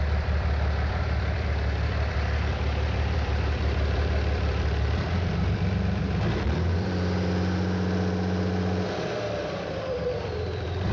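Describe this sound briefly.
Mercedes-Benz OM 366 LA six-cylinder turbo-diesel engine running on a stand, idling steadily.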